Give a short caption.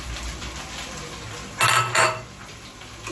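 A utensil clattering against cookware in a kitchen.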